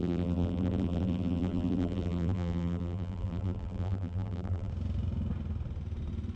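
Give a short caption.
Onboard sound of a Suzuki Thunder motorcycle's engine running as it rides through town traffic, its pitch rising and falling with the throttle.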